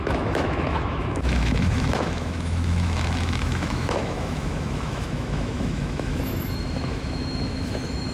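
Fireworks going off: about five sharp bangs in the first half, one about one and a half seconds in followed by a deep rumbling boom, over a steady background of distant bangs and crackle.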